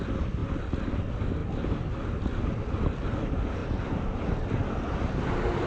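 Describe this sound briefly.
Steady wind rush buffeting the microphone of a cyclist riding on the road.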